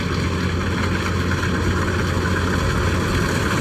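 Kubota DC-105X rice combine harvester running steadily as it cuts rice: the diesel engine's even low hum with the rattle of the cutting and threshing gear over it.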